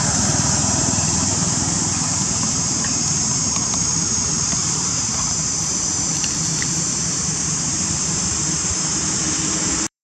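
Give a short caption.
Outdoor ambience.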